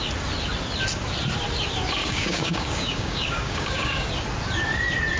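Birds chirping: many short, high, falling chirps, several a second, with a few lower clucking sounds near the middle and a longer held whistle near the end.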